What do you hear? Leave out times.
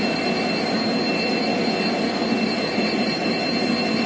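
Humsafar Express LHB passenger coaches rolling steadily past a platform as the train enters the station, with a continuous rumble and clatter of wheels and two thin steady high tones.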